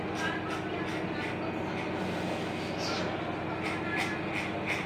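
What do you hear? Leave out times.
Corded electric hair clipper running with a steady buzz as it is worked through a man's hair, with occasional short clicks.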